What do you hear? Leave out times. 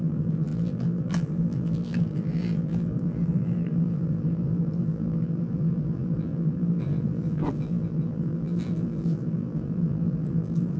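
Steady hum of a desk fan running, with scattered small clicks and taps of plastic drone ducts and frame parts being handled.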